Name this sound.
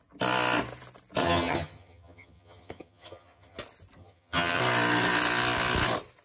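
power tool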